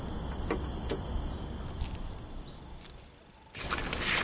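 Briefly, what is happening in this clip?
Metal grinding discs, flap discs and circular saw blades clinking and scraping against one another as they are shifted around in a metal tray by hand.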